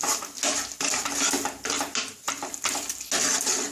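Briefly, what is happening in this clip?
A wooden spatula stirring and scraping chicken pieces in thick masala around a nonstick pan, in many short, irregular strokes, over a steady sizzle of the meat frying. The curry is being fried down, stirred until its remaining water cooks off.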